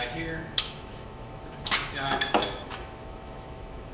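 Clinks and knocks of scanner equipment being handled in an open hard-shell carrying case, with a few sharp clicks, the loudest about two and a half seconds in.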